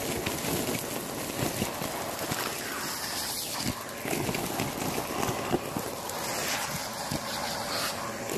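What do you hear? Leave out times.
Vacuum cleaner running steadily while its hose nozzle sucks up a heap of small debris (paper and card scraps, plastic bits, can pull-tabs), which crackle and rattle as they are pulled up the hose.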